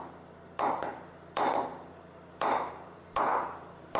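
Wooden mallet knocking the face of a GSI Black Mamba Kashmir willow hard-tennis cricket bat: five sharp knocks, a little under a second apart, each ringing briefly. This is the bat being tapped to show how much life and ping the willow has.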